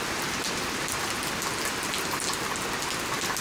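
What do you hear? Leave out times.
Steady rain from the outer band of a hurricane, falling without letup, with many sharp ticks of individual drops striking close by.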